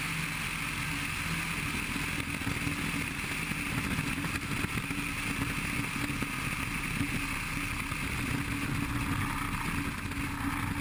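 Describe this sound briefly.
Open-cockpit biplane's piston engine and propeller running, with wind rushing past the cockpit.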